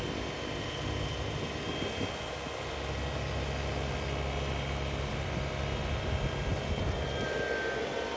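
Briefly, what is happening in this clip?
Kubota BX subcompact tractor's three-cylinder diesel engine running steadily while it works snow with a rear blade.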